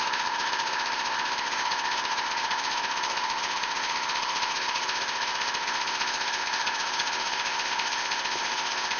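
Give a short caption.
Home-movie film projector running steadily: an even mechanical clatter with hiss and a steady whine.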